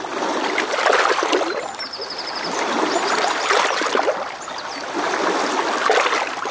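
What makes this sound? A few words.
river water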